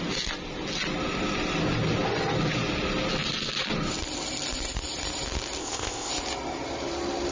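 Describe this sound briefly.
Stick (arc) welding on steel: the electrode's arc crackling in spells.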